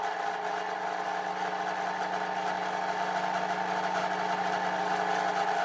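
CNC milling machine's BT30 spindle running and cutting metal: a steady machining whine over a lower hum, with a hiss of cutting above, that drops away just before the end.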